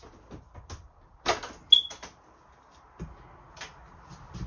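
Knocks, thuds and clatter of things being moved and handled during a camper clean-out, with a short high squeak about two seconds in.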